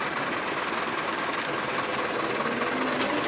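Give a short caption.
Tractor engine running under load with a PTO-driven rotary tiller turning in the soil: a steady mechanical drone with a fast, even clatter.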